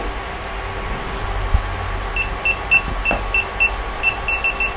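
Isurpass Z-Wave keypad beeping once for each key pressed as a PIN code is typed in: a run of short, high beeps, a few per second at uneven spacing, starting about two seconds in. Two faint clicks come near the start.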